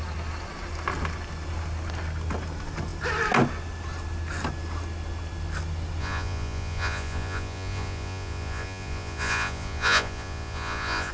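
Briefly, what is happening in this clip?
Axial SCX-6 Honcho RC rock crawler's brushless motor and drivetrain running at crawling speed, a steady low buzz. A few clicks and knocks of chassis and tires on rock come through it.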